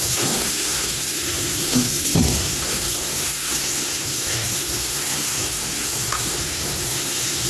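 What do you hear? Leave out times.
Chopped garlic sizzling steadily in oil and butter in a non-stick pan on low heat, stirred with a silicone spatula, with a few soft scrapes of the spatula against the pan.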